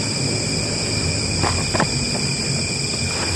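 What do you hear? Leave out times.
Steady chorus of night insects, several high shrill tones held at once without a break. A few soft rustles and light knocks come from a backpack and clothing being handled.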